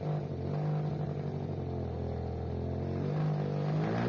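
Suzuki Satria FU motorcycle with a custom 300cc two-cylinder screamer engine, dropping off a rev to a low, steady run. It is blipped up again near the end.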